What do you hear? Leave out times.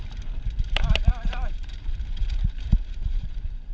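Mountain bike ridden fast down a dirt trail: frequent sharp knocks and rattles from the bike over rough ground over a steady rush of tyre and air noise.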